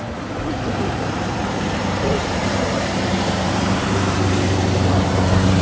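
Motorboat engine running with a steady hum that grows louder, over water and wind noise. A single sharp click comes just after the start.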